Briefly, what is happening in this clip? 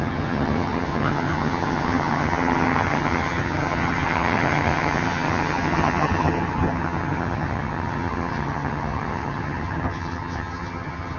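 Street traffic at a city intersection: a steady rumble of passing cars.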